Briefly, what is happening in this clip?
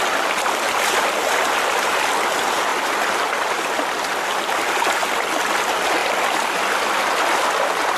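Running water trickling and babbling steadily.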